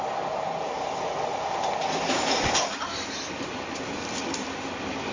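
Metro train running, heard from inside the carriage: a steady rumble of wheels on the track, with one sharp knock about two and a half seconds in, after which the running noise drops a little.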